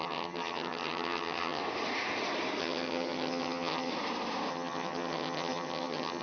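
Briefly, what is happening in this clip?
Airbus A350-941's Rolls-Royce Trent XWB turbofans on final approach with landing gear down, flying low past: a loud jet rush with tones that slide downward in pitch as it passes.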